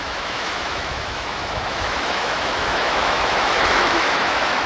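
Ocean surf washing steadily, swelling gradually to its loudest about four seconds in.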